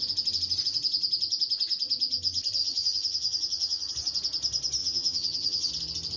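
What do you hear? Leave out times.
Cucak cungkok leafbird singing a long, fast rolling trill on one high pitch. It starts suddenly just after the opening and keeps an even, rapid pulse.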